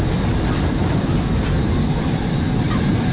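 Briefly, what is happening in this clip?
LNER Class A4 steam locomotive running on the line, heard from inside its cab: a steady, loud rumble and rattle of the moving engine on the rails.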